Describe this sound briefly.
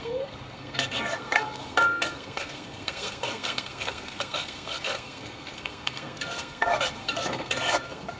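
Sliced onions sizzling in oil in an iron karahi, stirred with a flat metal spatula.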